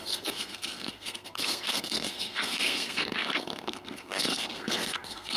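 Irregular rustling and scraping noises with a few sharp clicks, over a faint steady hum.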